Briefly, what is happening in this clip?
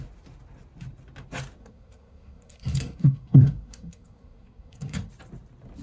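Plastic handling noises as a plastic pry tool works a tablet's plastic frame loose: scattered clicks, scrapes and knocks.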